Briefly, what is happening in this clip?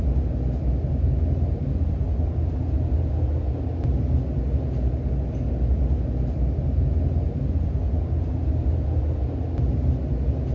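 Steady low rumble inside a moving REM light-metro car, from its wheels and running gear on the track.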